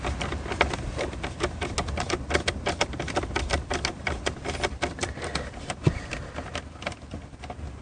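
Hand screwdriver turning out a screw that holds a car speaker's metal frame to a plastic panel: a rapid run of small clicks and scrapes, thinning out near the end.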